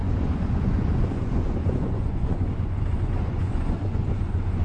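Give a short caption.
Cruiser motorcycle engine running steadily under way, heard from the rider's seat with road and wind noise.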